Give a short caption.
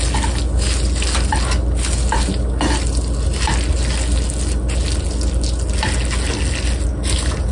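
Wooden chopsticks tossing glass noodles and chives in a nonstick frying pan: quiet soft stirring with scattered light clicks of the chopsticks against the pan.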